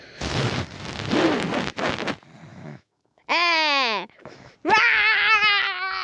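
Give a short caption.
A child's voice making wordless play noises: a run of breathy, rasping bursts.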